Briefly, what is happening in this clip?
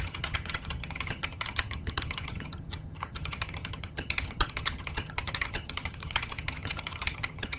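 Fast continuous typing on a Kbd67 Lite mechanical keyboard (polycarbonate plate, stock Gateron Milky Black linear switches, XDA PBT keycaps) on a thick deskmat: a dense run of key clacks with a few momentary pauses.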